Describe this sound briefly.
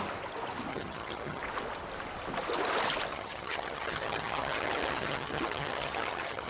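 River water rushing steadily over a shallow run.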